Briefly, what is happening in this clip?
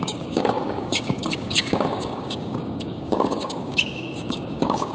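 Tennis ball struck back and forth in a long baseline rally on a hard court.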